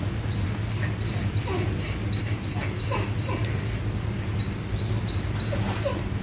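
A fluffy white dog whimpering faintly on the other side of a glass door: a string of about a dozen short, high-pitched whines over a low steady hum.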